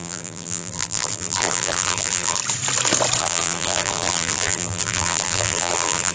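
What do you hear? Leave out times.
A dry sand-and-cement block crumbling in the hands as it is dipped in a tub of water: grit and chunks trickle and splash into the water, and the water sloshes, with a dense crackle of many small clicks throughout.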